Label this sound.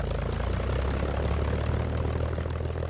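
aircraft engine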